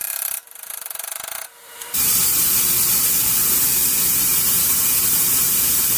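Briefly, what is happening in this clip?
An electric power tool running in short, cut-together stretches.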